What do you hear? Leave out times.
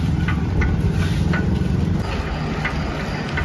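Street ambience.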